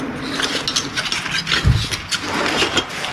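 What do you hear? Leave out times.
Irregular light metallic clicks and clinks of hand tools and brake parts being handled.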